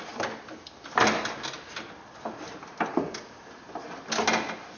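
A Volkswagen Beetle's metal inner door panel, which carries the window regulator, being worked loose from the door shell: a few separate clunks and rattles of metal against metal, the loudest about a second in.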